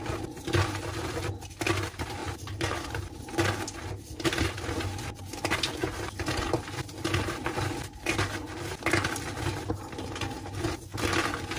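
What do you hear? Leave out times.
Blocks of dyed gym chalk crushed and crumbled by hand.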